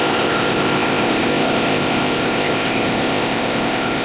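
Steady rushing machinery noise with a faint steady hum running through it: the running equipment of a whiskey distillery still house.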